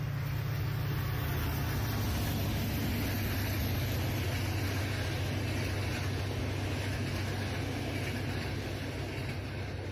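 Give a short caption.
Diesel-hauled passenger train passing.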